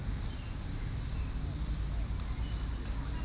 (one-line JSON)
{"title": "Perfection park, Taipei City - park", "date": "2012-06-23 07:55:00", "description": "Standing next to the embankment, Sony PCM D50 + Soundman OKM II", "latitude": "25.10", "longitude": "121.54", "altitude": "14", "timezone": "Asia/Taipei"}